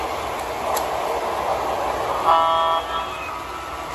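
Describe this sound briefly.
O-gauge model diesel locomotive running along the track with a steady whir of motor and wheels.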